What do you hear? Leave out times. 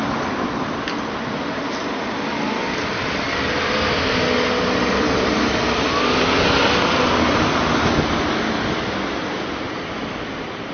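A vehicle passing by.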